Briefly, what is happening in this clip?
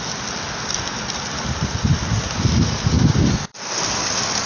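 Bone-in ribeye steak sizzling on a charcoal grill, a steady hiss with fine crackles and pops from the fat.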